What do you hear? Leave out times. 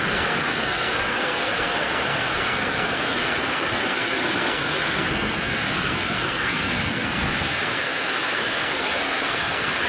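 A train rolling past on the track.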